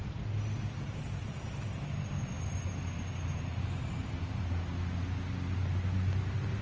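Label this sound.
traffic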